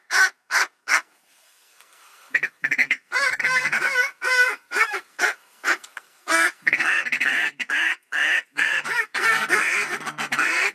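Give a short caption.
Goose honking.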